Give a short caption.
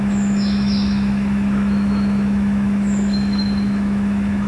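A steady low hum, with a few faint, brief high bird chirps over it.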